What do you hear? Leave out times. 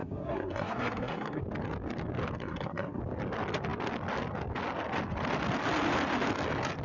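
Strong gusty wind buffeting the microphone: a loud, continuous rushing rumble.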